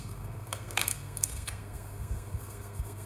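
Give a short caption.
Felt-tip marker scratching back and forth on paper as a picture is coloured in, with a few sharp clicks and small knocks, over a steady low hum.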